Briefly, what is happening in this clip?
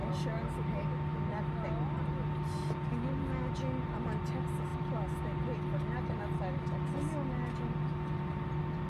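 Steady cabin drone of an Airbus A320 taxiing: a constant low hum with a couple of steady higher tones over a noise bed. Faint passenger chatter runs underneath.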